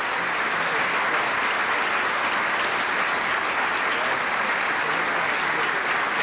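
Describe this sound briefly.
Large audience applauding, steady and unbroken.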